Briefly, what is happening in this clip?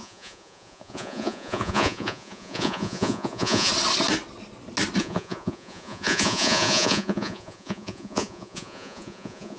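Handling noise as a hand-held camera is moved about: irregular clicks, knocks and bursts of rustling, over a faint steady hum.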